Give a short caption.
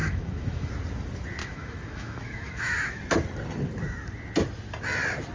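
Irregular sharp chops of a heavy cleaver cutting through fish onto a wooden log-section chopping block.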